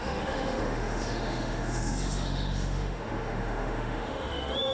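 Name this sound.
bird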